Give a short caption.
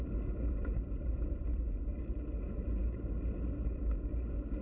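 Steady low rumble of a bicycle rolling over brick paving: wind buffeting and tyre noise picked up by a camera mounted on the bike.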